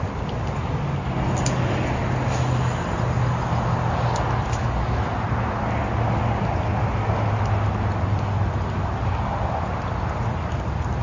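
Steady outdoor background noise: a low rumble under a faint hiss, with a few faint clicks between about one and a half and four and a half seconds in.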